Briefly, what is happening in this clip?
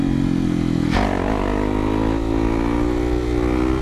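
Honda XRE 300's single-cylinder engine through an aftermarket Dore exhaust, ridden hard under throttle: the revs climb and fall back again several times.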